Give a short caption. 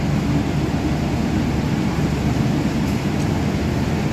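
Steady low background rumble that does not change, with no distinct events.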